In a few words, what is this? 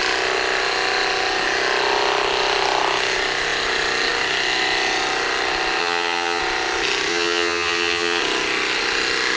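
hair clippers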